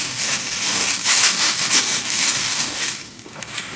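A person chewing a mouthful of food close to the microphone: irregular soft crunching and crackling, quieter in the last second.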